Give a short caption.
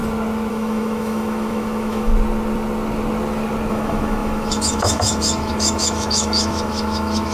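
Barn swallow nestlings begging.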